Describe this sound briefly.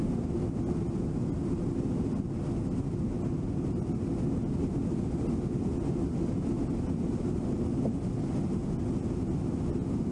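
Brooks River water rushing: a loud, steady, deep rush that never changes.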